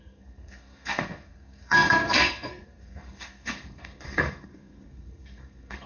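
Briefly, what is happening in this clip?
Dishes and glasses clinking and knocking against the wire racks of an open dishwasher as they are handled.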